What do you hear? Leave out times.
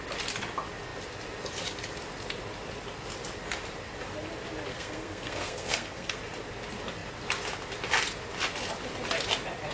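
Plastic packaging of pre-cooked mussels crinkling and rustling as it is handled and opened, in irregular clicks and crackles, over a steady background hiss.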